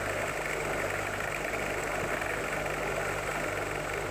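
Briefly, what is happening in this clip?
Outboard motor of an inflatable boat running steadily at trolling speed, with water rushing past the hull.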